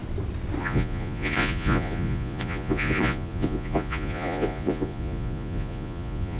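Puppies' claws and paws clicking and tapping on a wooden floor as they scamper and play: scattered light clicks, the sharpest about one and a half seconds in.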